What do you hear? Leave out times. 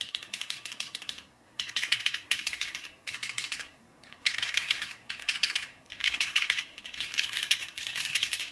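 Typing on a custom mechanical keyboard with lubed, filmed, polished MX Brown tactile switches on a polycarbonate plate, O-ring mounted, with GMK keycaps.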